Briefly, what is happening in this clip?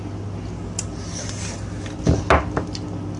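Scattered small clicks, cracks and knocks of crab shell and a plastic cup being handled.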